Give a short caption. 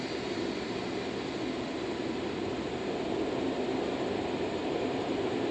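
EF67 electric locomotive rolling slowly during shunting, a steady running rumble.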